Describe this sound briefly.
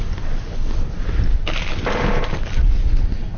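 Bead packets rustling and crinkling as they are picked up and handled.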